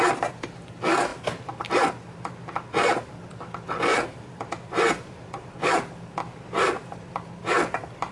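Small flat hand file rasping across the black mouthpiece of a Medico Guardsman tobacco pipe, in short strokes about one a second, flattening out tooth chatter on the bite. The stem files unlike vulcanite, and the restorer suspects it is some sort of plastic.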